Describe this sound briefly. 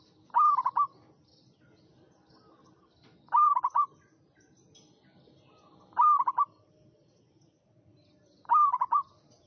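Zebra dove (perkutut) cooing.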